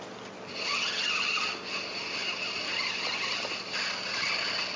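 Spinning reel being cranked, a steady high whirring whine that breaks off briefly near the start, as a hooked mackerel is reeled in.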